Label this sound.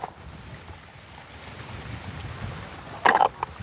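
wind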